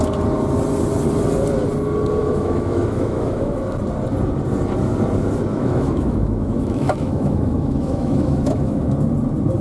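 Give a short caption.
Car engine and tyre noise heard from inside the cabin while driving: a steady running sound whose engine note shifts a little in pitch now and then.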